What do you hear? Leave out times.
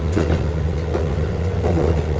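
KiHa 40 diesel railcar heard from inside at the cab end.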